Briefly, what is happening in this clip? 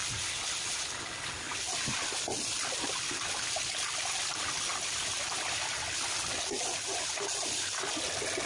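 Kitchen tap water running steadily over sliced bitter melon in a stainless-steel bowl and mesh strainer as the pieces are rinsed by hand.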